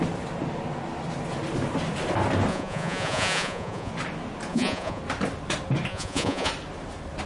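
Sliding screen door knocking and sliding open, two loud knocks then a brief rushing slide, followed by a run of light clunks and knocks from a plastic wheelie bin and cardboard rubbish being handled.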